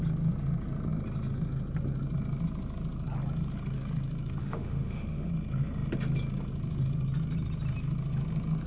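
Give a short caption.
Boat engine running steadily, a constant low hum.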